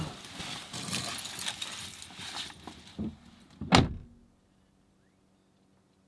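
Car keys jingling amid rustling handling noise, then two knocks about a second apart, the second a loud thump of a car door shutting; the sound then cuts to silence.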